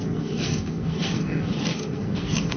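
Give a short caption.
Scissors snipping through thick angora rabbit wool.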